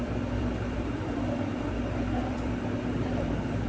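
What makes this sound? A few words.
machine hum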